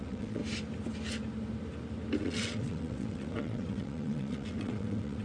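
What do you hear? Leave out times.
Hands pressing and spreading oiled pizza dough across a metal pizza pan: soft rubbing and patting with a few brief scuffs, over a steady low hum.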